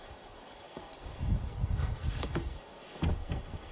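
Low thumps and handling rumble, then a sharp click about three seconds in as a car's rear passenger door is unlatched and opened.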